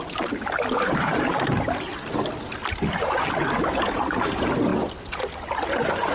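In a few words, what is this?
water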